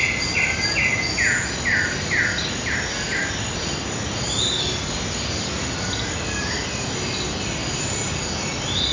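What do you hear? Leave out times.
Tropical forest birds singing in series of quick repeated notes.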